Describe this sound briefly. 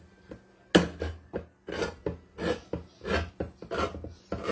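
Manual hand-crank can opener being turned around a can.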